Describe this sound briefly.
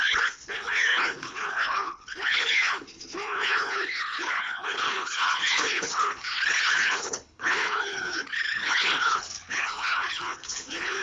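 A cat and a raccoon fighting.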